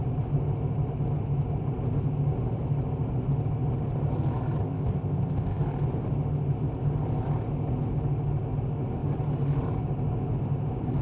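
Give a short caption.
Dirt modified race car's V8 engine heard from inside the cockpit, idling steadily.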